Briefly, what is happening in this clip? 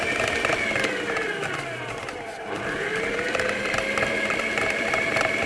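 Electric stand mixer beating butter and sugar in its bowl: a steady motor whine with fine clicking.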